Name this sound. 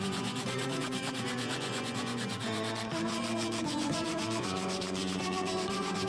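sandpaper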